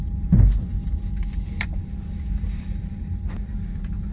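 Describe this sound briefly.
Steady low drone with a faint constant whine, as heard from inside a parked airliner's cabin. A few dull knocks break it.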